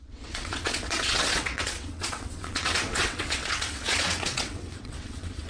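Crinkly packaging being handled and crumpled by hand, in uneven rustling bursts about a second apart, over a low steady room hum.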